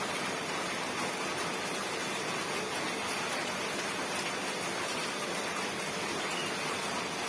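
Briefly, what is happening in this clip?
Steady rain, an even unbroken hiss of falling water.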